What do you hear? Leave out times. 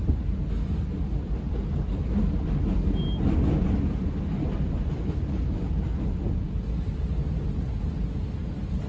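Interior of a CTA 5000-series rapid-transit car in motion: a steady rumble of wheels on rail and car body noise.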